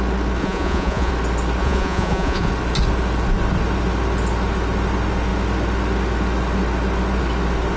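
Steady low hum with a hiss of background noise, with a few faint clicks of keyboard keys and a mouse button about three and four seconds in.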